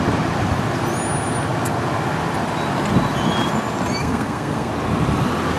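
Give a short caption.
Commuter train rumbling along the rails with a steady whine.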